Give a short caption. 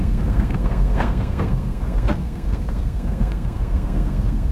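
Land Rover Defender driving slowly along a rough dirt track, heard from inside the cab: a steady low rumble of engine and drivetrain.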